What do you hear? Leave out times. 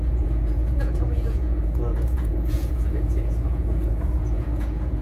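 Interior of an InterCity 125 (HST) passenger coach as the train moves off from a station and gathers speed: a steady low rumble with a constant hum underneath.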